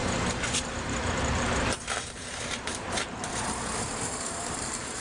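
Arc welding on a steel exhaust pipe: a steady crackling hiss that stops about two seconds in, followed by a few sharp metallic clicks.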